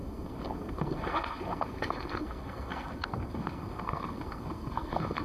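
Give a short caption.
A catfish in a landing net being lifted out of the water into a small boat: water splashing and dripping.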